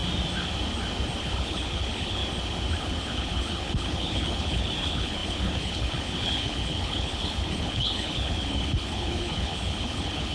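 Steady, high-pitched insect chorus from an evening pond edge, with a few brief clicks, the sharpest about seven and a half seconds in, over a low rumble.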